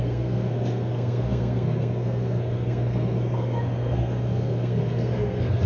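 A steady low hum, as from room machinery such as an air conditioner or a computer, with a faint click about half a second in.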